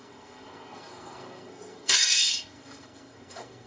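A short hiss about half a second long, a little past halfway through, over a faint steady low hum.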